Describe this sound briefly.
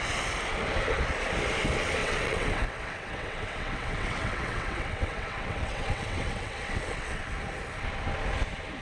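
Wind buffeting the microphone over the steady rolling rumble of a drift trike's wheels on asphalt as it coasts downhill.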